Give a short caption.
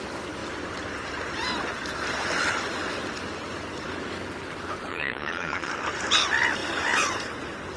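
Black-headed gulls calling: scattered short calls, some in quick runs.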